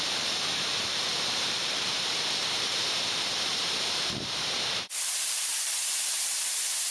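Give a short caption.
Waterfall on a mountain stream, water rushing steadily over rock.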